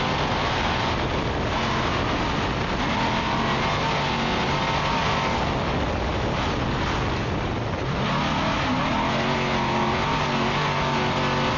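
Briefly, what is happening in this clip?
Trophy Truck's 1000-plus-horsepower engine running hard, heard from inside the cockpit. It climbs in pitch as it accelerates from first gear.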